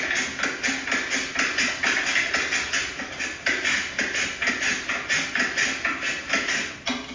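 Carrot pushed down through a handheld vegetable slicer, each slice cut with a crisp crunch in a rapid, even run of about four a second, with a brief pause about halfway.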